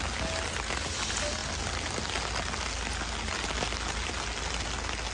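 Steady rain, an even patter with many small individual drop ticks.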